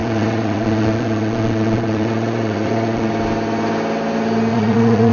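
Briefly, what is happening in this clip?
Nissan GT-R R35's twin-turbo 3.8-litre V6 on an all-wheel-drive chassis dyno. It runs steadily at low revs.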